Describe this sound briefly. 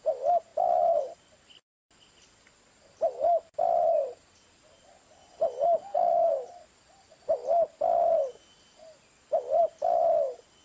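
Spotted dove cooing.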